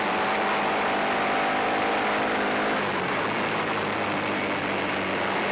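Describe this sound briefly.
Manx Norton single-cylinder four-stroke racing engine at full race pace.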